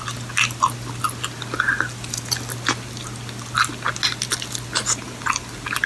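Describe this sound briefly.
Close-up eating sounds of a person chewing sauce-covered chicken wings: wet chewing with irregular sharp lip smacks and mouth clicks.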